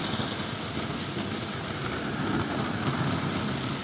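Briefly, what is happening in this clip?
Hornby OO-gauge model train running on the layout's track: a steady electric motor whir with wheels rattling over the rails, growing louder and fainter by turns.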